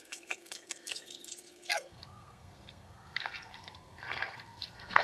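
Water dripping and splashing as hands work in a shallow muddy pool, then several splashing steps as feet wade through the shallow water.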